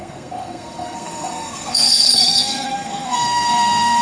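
Tobu 200 series limited express electric train pulling into a station, with a loud high-pitched wheel and brake squeal about two seconds in and a steady squealing tone in the last second as it slows. A warning bell dings about twice a second throughout.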